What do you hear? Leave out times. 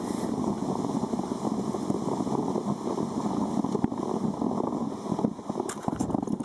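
Sledge sliding fast over snow: a steady scraping rush with small crackles, mixed with wind buffeting the microphone.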